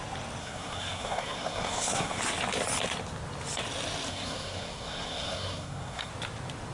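A 1/8-scale Mad Torque RC rock crawler's motor running as it crawls over lava rock, with small clicks and crunches of stones under its tyres as it passes close, mostly about one and a half to three and a half seconds in.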